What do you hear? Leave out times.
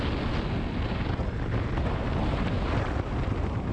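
Heavy wind rushing and buffeting on the microphone of a Honda CRF250 Rally motorcycle riding at road speed, with the bike's running noise underneath.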